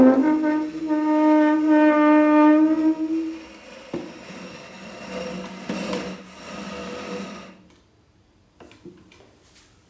Sound effects > Objects / House appliances
Date and Time: 17/05/2025 9h43 am Venue: Moreira do Lima, Ponte do Lima Sound type: Sound signal Type of microphone used: Iphone 14 omnidirectional internal microphone (Dicafone was the application used) Distance from sound sources: 50cm